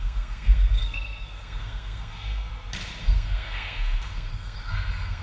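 A volleyball struck once, a sharp smack about two and a half seconds in that rings on in the gym's echo, over a low rumble of players moving on the court.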